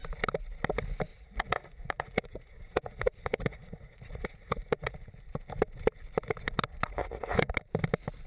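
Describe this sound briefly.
Specialized Big Hit freeride mountain bike descending a rough, muddy trail, heard through a chest-mounted action camera: constant rattling and clattering from the bike over the bumps, with many sharp knocks, under tyre and wind noise.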